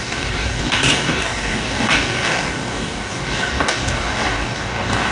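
Spaghetti with pancetta and tomatoes sizzling in a hot skillet as it is tossed with wooden spoons, with a steady hiss and three sharp knocks of the spoons against the pan, the loudest about two seconds in.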